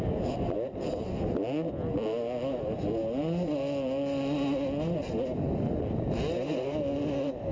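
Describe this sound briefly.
Motocross dirt bike engine under hard riding, its pitch climbing and dropping again and again as the throttle is opened and shut and the gears change, heard from a helmet-mounted camera.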